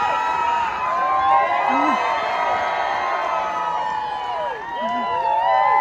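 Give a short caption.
Audience in a cinema cheering and screaming with many voices at once, welcoming someone walking in.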